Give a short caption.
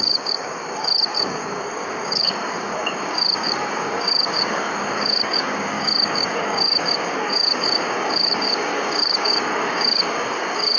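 Night insects, likely crickets, chirping.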